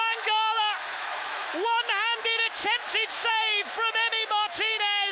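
Football commentator's excited, high-pitched voice over the noise of a cheering stadium crowd just after a goal.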